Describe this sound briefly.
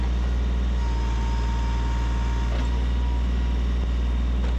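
Tractor engine running steadily at constant speed, with a thin high whine that comes and goes in short stretches.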